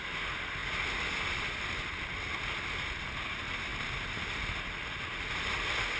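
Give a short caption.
Motorcycle on the move: wind rushing over the microphone with road and engine noise, building steadily louder as the bike gathers speed.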